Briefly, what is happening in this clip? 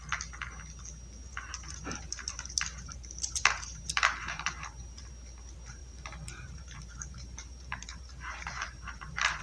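Dog eating from a plastic bowl: faint, irregular crunching and clicking as she chews her food.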